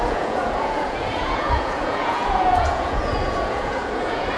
Gualaquiza, Ecuador - School at recess
While recording a documentary, I sat on the middle of the school´s courtyard and recorded this with TASCAM DR100